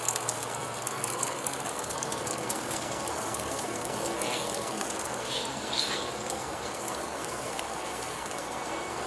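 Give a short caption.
Pork slices sizzling on the foil grill plate of a disposable cardboard charcoal grill: a steady frying hiss.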